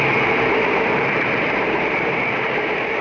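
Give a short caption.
Virgin Voyager diesel multiple unit passing close by at speed: a loud, steady rush of wheel, rail and underfloor engine noise that eases slightly as the train goes by.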